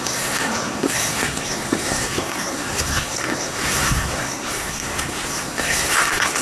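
Footsteps brushing through low leafy undergrowth, with a cluster of louder rustling and crackling near the end. Under it, a faint high insect chirp repeats about three times a second.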